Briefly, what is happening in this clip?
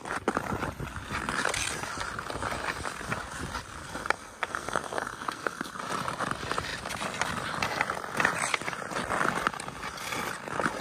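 Ice-skate blades scraping and carving across rough outdoor lake ice, with a scatter of sharp clicks from hockey sticks on the puck and ice.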